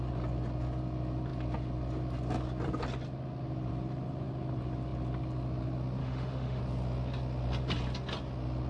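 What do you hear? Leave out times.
Kubota U55-4 mini excavator's diesel engine running steadily under load as it digs a trench.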